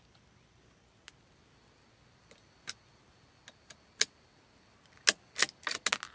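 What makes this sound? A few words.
rifle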